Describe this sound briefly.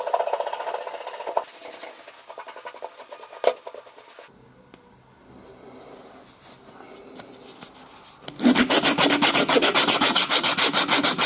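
A stiff plastic brush scrubbing the soaked, grimy metal parts of a 1940s breast drill in a steel tray, in uneven strokes.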